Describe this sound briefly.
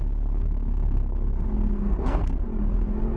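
Audi R8's 5.2 FSI V10 with a Fabspeed valved exhaust, running at low revs with a deep steady rumble, heard from inside the cabin.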